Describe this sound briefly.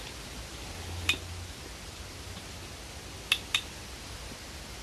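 A handful of short, sharp, irregular clicks from a handheld laser tachometer being handled and its buttons pressed.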